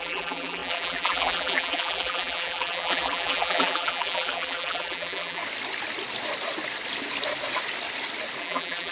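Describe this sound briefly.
Shallow rocky stream trickling and babbling steadily. A meat cleaver knocks on a wooden chopping board as pork fat is cut.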